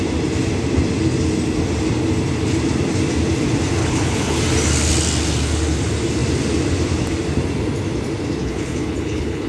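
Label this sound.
train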